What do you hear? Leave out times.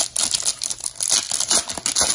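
Shiny foil trading-card pack being torn open by hand: irregular crinkling and tearing of the wrapper.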